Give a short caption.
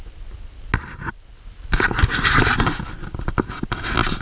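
Handling noise of an action camera being moved by hand.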